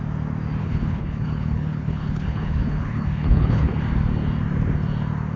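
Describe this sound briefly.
A steady, low-pitched engine drone in open air.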